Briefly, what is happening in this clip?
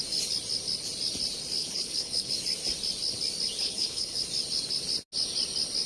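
Loud, steady insect chorus.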